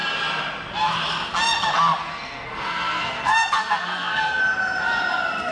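Domestic geese honking: bunches of repeated calls about one and a half seconds in and again around three and a half seconds in, over a steady background din of the show hall.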